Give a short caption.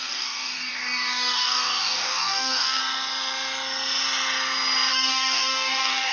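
Radio-controlled scale Agusta A109A model helicopter flying: a steady high whine from its motor and rotors, shifting in pitch as it moves past.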